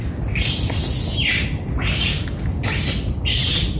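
Monkeys shrieking as they fight: one long, harsh, high-pitched shriek about a second in, the loudest, then three shorter shrieks.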